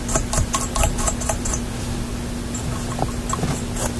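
A toothbrush scrubbing the pins of a 6C33 power tube: quick, scratchy bristle clicks, thickest in the first second and a half and then sparser. It is an attempt to brush off the corrosion built up on the pins.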